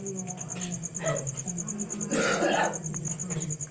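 Crickets chirping in a fast, even pulse throughout, under a low background murmur, with one short louder burst of noise about two seconds in.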